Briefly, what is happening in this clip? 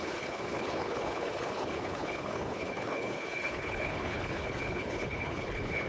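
Boeing 737-300's CFM56 jet engines on final approach.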